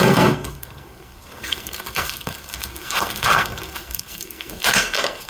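Kitchen handling noises: a sharp knock with a clatter just after the start, a few lighter clicks and a rustle in the middle, and another sharp knock near the end.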